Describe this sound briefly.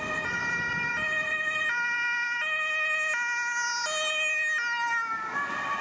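Ambulance two-tone siren (German Martinshorn), switching back and forth between two pitches at a steady pace.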